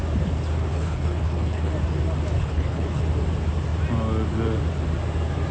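Steady low drone of a diesel locomotive engine running. A voice is heard briefly about three and a half seconds in.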